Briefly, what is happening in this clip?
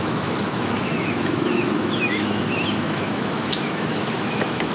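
Outdoor ambience: a steady low hiss with scattered short, high bird chirps now and then.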